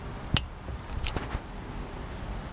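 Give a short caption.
Scattered sharp metallic clicks from a torque wrench on the cylinder head bolts of a Sea-Doo 4-TEC 1503 engine, as the bolts are tightened in the first torque stage.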